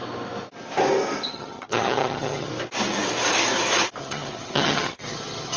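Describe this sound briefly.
Kitchen work sounds in short cut-together clips: a knife chopping and scraping on a wooden cutting board, over a steady low hum, with abrupt breaks between clips.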